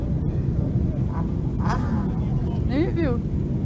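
Steady low rumble of a large group of motorcycles idling together. A brief voice call rises and falls about three seconds in.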